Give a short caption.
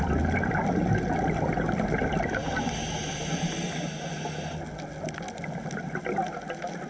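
Scuba diver's regulator breathing heard underwater.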